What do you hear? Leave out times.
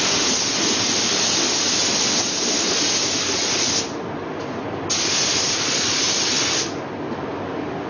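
Compressed-air gravity-feed spray gun hissing as it lays automotive paint onto a car body.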